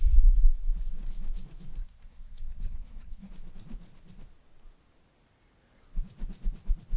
Sound effects > Natural elements and explosions
Subject : Circling a stick in the air over the microphone. After a recording Whoosh session. Date YMD : 2025 04 Location : Indoor Gergueil France. Hardware : Tascam FR-AV2, Rode NT5 Weather : Processing : Trimmed and Normalized in Audacity.